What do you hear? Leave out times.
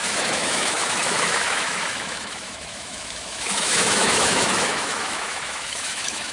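Ocean surf.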